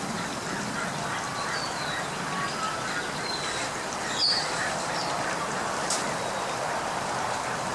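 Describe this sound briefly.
Birds chirping over a steady background hiss.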